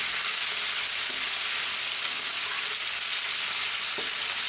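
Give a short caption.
Chicken pieces, potatoes and onion sizzling steadily in a nonstick frying pan, with a wooden spatula scraping and knocking against the pan a few times as they are stirred.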